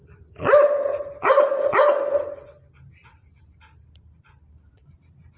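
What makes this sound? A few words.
dog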